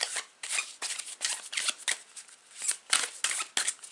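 A deck of oracle cards being shuffled by hand, cards slid and dropped from one hand to the other. It makes an irregular run of short papery swishes and taps, several a second.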